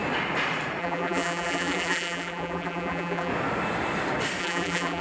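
Truck assembly-plant floor noise: a steady din of machinery across the line, with two spells of high hiss, about a second in and again near the end.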